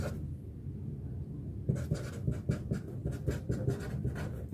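Felt-tip marker writing on a sheet of paper: a run of short, quick pen strokes, starting about two seconds in after a quieter pause.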